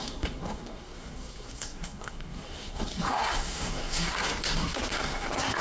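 Baking paper rustling and crinkling as it is folded over a wooden palette and smoothed flat by hand, with a louder rubbing swish about three seconds in.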